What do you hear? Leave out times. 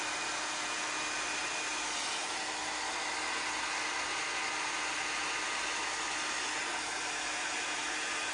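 Handheld hair dryer running steadily, blowing air to push wet acrylic paint across a canvas in a Dutch pour. It is a rush of air with a faint constant whine in it.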